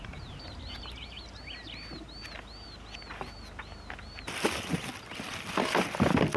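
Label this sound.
plastic packaging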